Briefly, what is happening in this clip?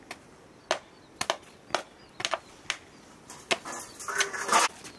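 A long chopping knife striking a dry, rotting log, sharp irregular chops that splinter off wood chips.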